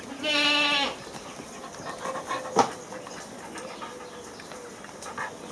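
A single short animal cry, about half a second long at a steady pitch, and one sharp knock about two and a half seconds in.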